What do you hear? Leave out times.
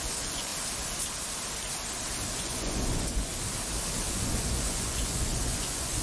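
Steady rain hissing, with thunder rumbling several times.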